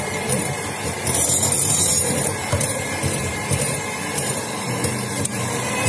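Electric hand mixer running steadily, beating the hot, thick choux pastry dough to bring its temperature down before the eggs are added.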